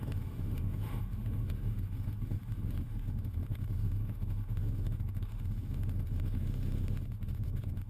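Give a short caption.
Pontiac GTO's V8 engine heard from inside the cabin.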